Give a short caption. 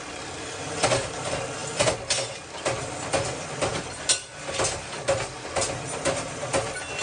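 Motor-driven metal-working machine running with a steady hum while sheet-iron strips are fed through its rollers, with repeated sharp metallic clanks and knocks at irregular intervals.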